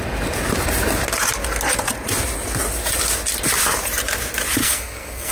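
Cardboard box flaps being opened and foam packing handled: scattered rustles, scrapes and light knocks of cardboard and foam.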